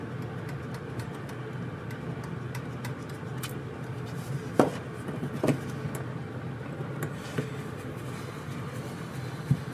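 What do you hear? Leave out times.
Small metal carburetor parts and a screwdriver being handled and knocked against the bench: about half a dozen sharp clicks and taps scattered through, over a steady background hum.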